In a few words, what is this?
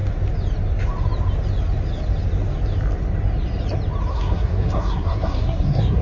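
chicken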